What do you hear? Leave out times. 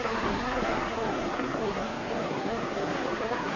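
Small waves from a light chop on Lake Superior washing against the shore in a steady rush that rises and falls, with broken ice shards swishing along the shoreline.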